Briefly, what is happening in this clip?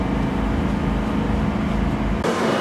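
Steady low hum and rumble with a few held low tones.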